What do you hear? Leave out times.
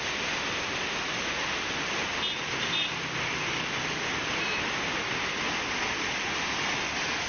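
River floodwater rushing through the fully opened spillway gates of a barrage, a loud, steady rush of churning water.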